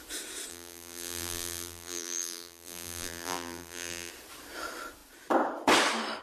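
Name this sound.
breathing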